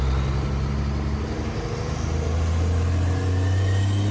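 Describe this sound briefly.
Formula Truck race truck's diesel engine, heard from inside the cab, pulling hard under acceleration.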